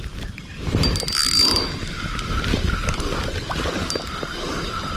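Fishing reel being cranked to retrieve a lure, a faint, even whirring. About a second in there is a sharp click and a short high hiss.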